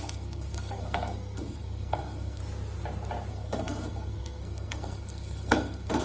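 A steel spoon stirring potato fry in a nonstick kadai: irregular scrapes and clicks of the spoon against the pan, about one every second, the loudest two near the end, over a steady low hum. The sound cuts off suddenly at the very end.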